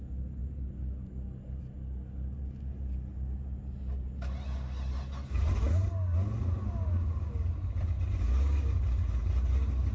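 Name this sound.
car engine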